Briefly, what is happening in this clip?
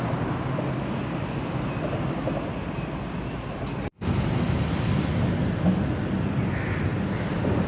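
Steady rumble of road traffic crossing the bridge overhead, heard from beneath the deck.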